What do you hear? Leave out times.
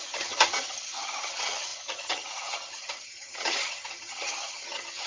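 Metal potato masher mashing boiled potatoes into a spiced pea filling in a black pan: irregular knocks and scrapes of the masher against the pan.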